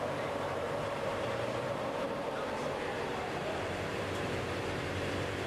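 Ford Super Duty pickup's Power Stroke diesel engine running steadily on a chassis dyno, with voices in the background.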